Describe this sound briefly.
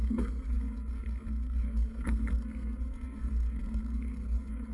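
Wind rumbling on the microphone of a camera moving along a rough dirt trail, over a steady low hum, with scattered knocks and rattles from bumps.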